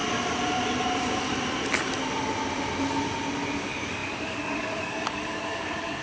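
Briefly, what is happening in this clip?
Electric suburban train moving through the station, its motor whine climbing in pitch in several steps over steady running noise.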